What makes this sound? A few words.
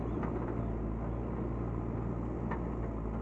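backhoe loader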